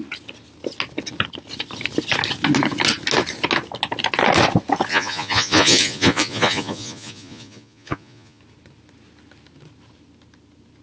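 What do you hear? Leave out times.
Glossy paper catalog pages being handled and turned.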